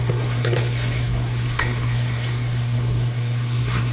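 Steady low hum of room tone, with a few faint soft clicks and squelches as a plastic bottle of white school glue is squeezed out into a plastic bowl.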